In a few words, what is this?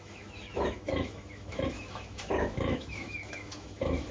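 pig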